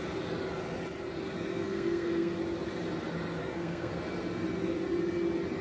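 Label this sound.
carpet extractor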